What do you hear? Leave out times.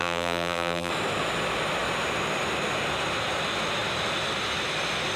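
A No. 850 sandblasting nozzle with a half-inch bore blasting abrasive against a narrowboat's steel hull to strip the old blacking.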